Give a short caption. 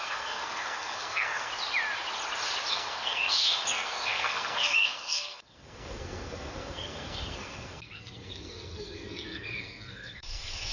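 Birds chirping with short rising and falling calls over an even hiss of outdoor ambience.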